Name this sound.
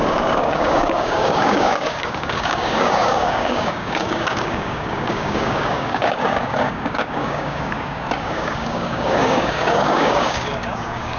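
skateboard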